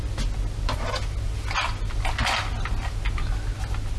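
Handling noise: faint scattered clicks and two short rustles over a low steady hum.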